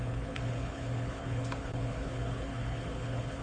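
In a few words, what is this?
computer mouse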